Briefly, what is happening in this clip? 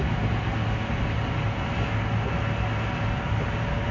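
Chinese high-speed train heard from inside the passenger car while running along the line: a steady rumble and hum, with faint whining tones that drift slowly upward in pitch.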